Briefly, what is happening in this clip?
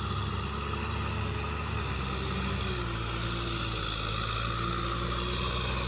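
Kubota M6040SU tractor's diesel engine running steadily under load as it drives a rear rotary tiller through wet paddy mud.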